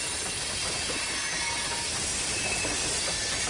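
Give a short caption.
Freight train of covered hopper cars rolling past: a steady noise of steel wheels on rail, with short high wheel squeals here and there.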